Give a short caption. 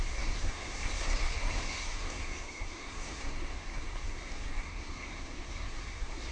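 Whitewater rapids rushing and splashing around an inflatable kayak, with a low buffeting rumble of wind and water on the microphone. Waves break over the boat in surges.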